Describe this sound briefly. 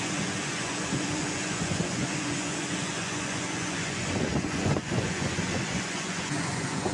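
Steady drone of running machinery with a low hum.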